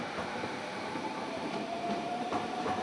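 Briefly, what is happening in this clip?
A long electric commuter train running along the platform.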